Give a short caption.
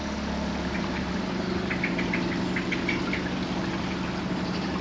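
Small cabin cruiser's outboard motor running steadily underway, with birds chirping.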